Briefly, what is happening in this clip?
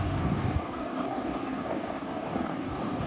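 Steady mechanical hum of a running motor, with a few faint steady tones in it.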